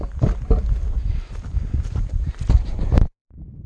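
Footsteps crunching on a dirt and gravel track, irregular knocks over a steady rumble of wind on the camera microphone. The sound cuts off abruptly about three seconds in.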